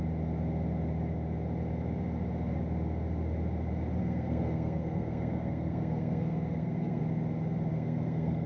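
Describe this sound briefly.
Piper Malibu's engine and propeller droning steadily in flight at constant power, heard inside the cabin.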